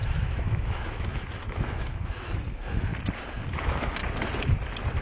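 Wind buffeting the microphone while an e-mountain bike descends a rough trail at speed: a steady low rumble from the tyres on the ground with scattered sharp clicks and knocks.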